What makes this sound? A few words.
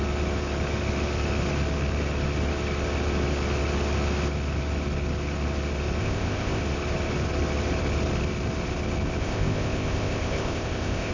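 boat engine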